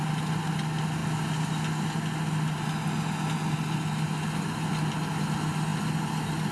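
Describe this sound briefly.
John Deere T660 Hillmaster combine harvester running under load while harvesting barley: a steady, even engine drone with a thin steady whine above it.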